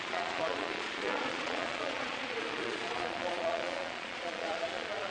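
Indistinct talking of several people at once, without clear words, over a steady background hiss.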